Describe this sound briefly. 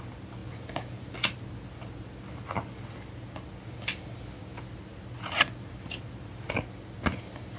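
Baseball trading cards handled and flipped by hand, faint scattered clicks and short swishes of card stock over a steady low hum.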